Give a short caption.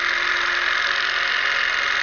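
Longarm quilting machine running steadily as it stitches free-motion through a quilt, an even mechanical whir.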